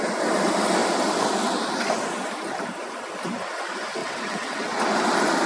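Sea water lapping and sloshing around a small wooden rowboat, a steady rushing that swells about half a second in and again near the end.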